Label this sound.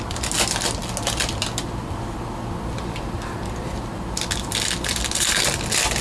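card pack wrapper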